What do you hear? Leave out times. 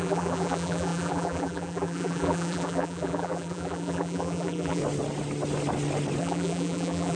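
Outboard motor of a narrow river longboat running at a steady pitch while under way, with water rushing along the hull.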